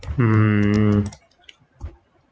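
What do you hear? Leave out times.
Scattered single clicks of a computer keyboard and mouse.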